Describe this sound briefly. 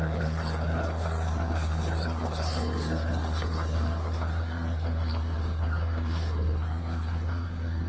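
Heavy diesel engine of earthmoving machinery running steadily at a constant pitch.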